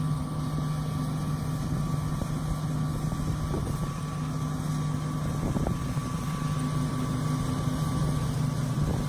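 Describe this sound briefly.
John Deere T550 Hillmaster combine harvester running at harvesting load while cutting standing wheat: a steady engine and machinery drone with a constant low hum.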